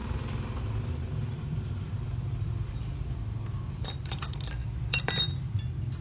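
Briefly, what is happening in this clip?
Sharp metallic clinks and taps of ring spanners against a bearing puller on a scooter CVT cover as its bolt and nut are turned to draw out the pulley bearing.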